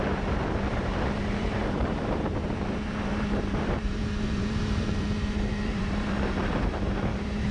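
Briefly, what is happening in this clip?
BMW S1000RR inline-four engine running at steady cruising revs.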